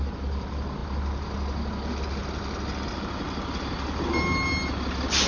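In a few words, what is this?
truck engine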